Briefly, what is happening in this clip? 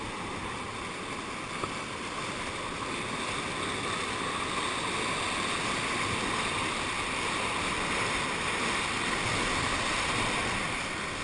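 Whitewater rushing and churning around a kayak surfing a river hole, a steady roar that builds slowly. A few brief knocks stand out over it.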